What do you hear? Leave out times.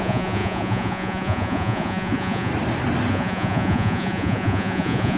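Open-air ambience: a steady low background noise with a few faint, short bird chirps scattered through.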